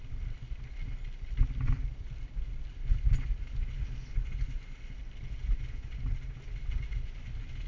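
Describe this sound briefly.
Bicycle riding along a leaf-covered dirt trail: a low, uneven rumble of tyres on the ground and air buffeting the camera microphone.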